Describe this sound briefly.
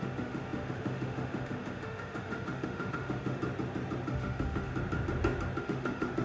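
Metal lathe running with a rotating cutter in its chuck, milling the steel jaw of a pipe wrench clamped on the cross slide: a steady machining drone with a fast, even pulsing from the cut.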